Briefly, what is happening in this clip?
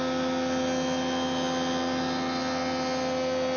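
Jointer running.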